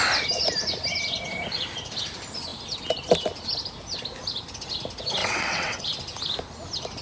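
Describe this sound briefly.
Wild birds singing, a busy chorus of short chirps and whistles.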